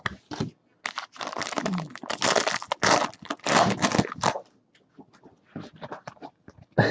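Foil trading-card pack wrapper being torn open and crinkled by hand: a few sharp crackles, then a dense crackling tear lasting about three and a half seconds, followed by a few light ticks.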